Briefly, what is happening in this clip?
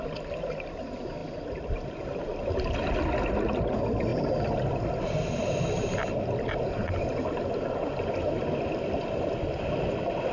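Muffled underwater bubbling and gurgling of scuba divers' exhaled air, heard through an underwater camera housing.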